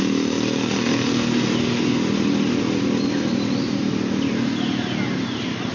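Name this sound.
vehicle engine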